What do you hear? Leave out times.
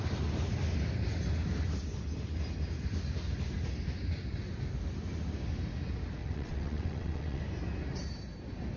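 Norfolk Southern freight train cars rolling past close by: a loud, steady rumble of wheels on rail.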